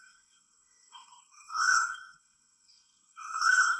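A bird calling three times: short calls about two seconds apart, each dropping slightly in pitch.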